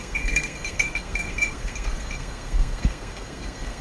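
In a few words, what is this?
dog bell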